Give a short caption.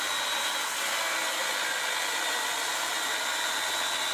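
Husqvarna 420 EL 2000 W electric chainsaw running steadily under load as its chain cuts through a log, a continuous motor whine with the chain noise.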